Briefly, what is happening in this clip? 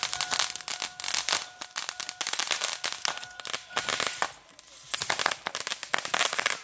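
Consumer fireworks going off.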